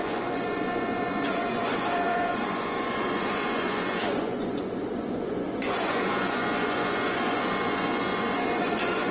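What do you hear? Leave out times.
Hydraulic forging press's electric motor and pump running, a steady whirring hum with several steady tones.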